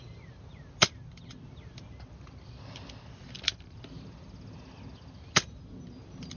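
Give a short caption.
Airsoft revolver firing outdoors.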